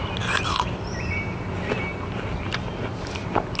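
Biting into a raw apple slice: two sharp crunches about half a second in, then quieter chewing.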